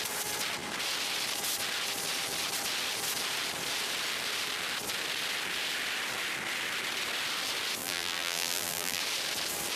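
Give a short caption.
Wind rushing over a helmet-mounted camera on a moving motorcycle.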